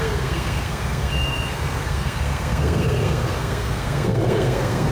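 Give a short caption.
Steady low rumble of distant machinery.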